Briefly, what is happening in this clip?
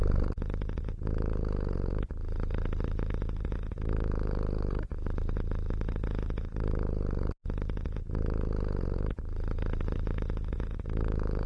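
A cat purring loudly and close up.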